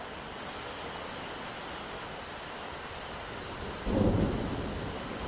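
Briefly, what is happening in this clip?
Steady rain hiss.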